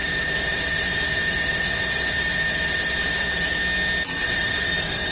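Mark-10 motorized force test stand running with a steady whine as it pulls on a 30-gauge copper wire welded to stainless steel. A single sharp snap comes about four seconds in as the wire breaks at about 10 pounds, the wire giving way rather than the weld.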